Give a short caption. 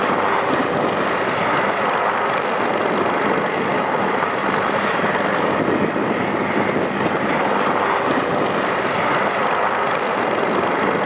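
Several MH-60S Sea Hawk helicopters running on the ground with rotors turning: a steady din of turboshaft engines and rotor blades.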